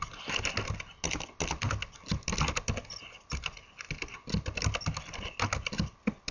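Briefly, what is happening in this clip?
Typing on a computer keyboard.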